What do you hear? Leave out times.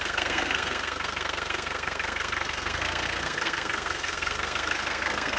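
Land Rover Discovery 1's engine running at low speed as it drives slowly across a soft, boggy field.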